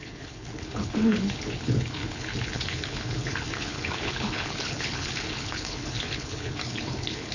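Hot oil sizzling and crackling steadily in a frying pan of tadka, with onion, whole red chillies, cumin seeds and curry leaves frying in it. The crackle picks up after about a second.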